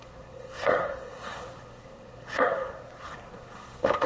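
Chef's knife chopping through zucchini onto a wooden cutting board: two sharp chops, about a second in and again just past halfway.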